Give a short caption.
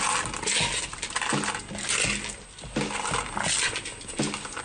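Metal spoon scraping and clinking against an aluminium bowl as soaked glutinous rice and peanuts are pushed out and slide down into a steamer pot, the grains hissing as they fall.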